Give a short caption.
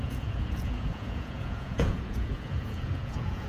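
Outdoor road ambience: a steady low rumble of car traffic.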